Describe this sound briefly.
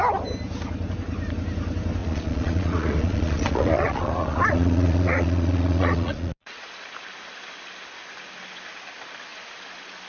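A pack of dogs barking, yelping and snarling as they fight, over the steady low hum of a running car engine.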